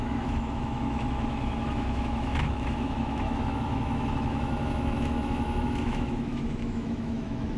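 Steady engine and running hum of a city bus heard from inside the passenger cabin, with one sharp click about two and a half seconds in.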